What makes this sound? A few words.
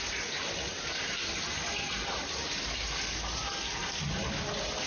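background noise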